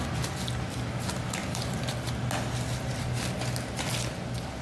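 Hands squeezing and kneading sticky, foamy slime made with glue and shaving foam: faint wet squishes and little crackles, with one sharper click about two and a half seconds in. The slime is firming up as the boric acid water activator takes hold.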